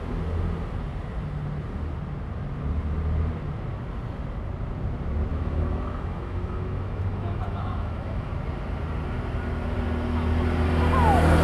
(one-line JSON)
{"title": "Ln., Qingnian Rd., Tainan City - In the vicinity of the tracks", "date": "2017-01-31 13:54:00", "description": "In the vicinity of the tracks, Traffic sound, Train traveling through\nZoom H2n MS+XY", "latitude": "22.99", "longitude": "120.21", "altitude": "23", "timezone": "GMT+1"}